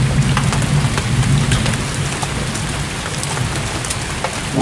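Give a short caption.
Steady rain with single drops ticking close by, under a low rumble of thunder.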